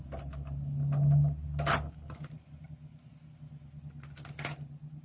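Clicks and light knocks of the metal gasket frame and FEP film being worked loose and lifted off an aluminium resin vat, over a steady low hum.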